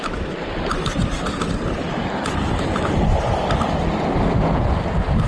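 Bicycle rolling over a rocky dirt trail, tyres crunching on gravel with scattered sharp clicks and rattles, and wind on the microphone. A creek runs alongside, its hiss strongest from about two to five seconds in.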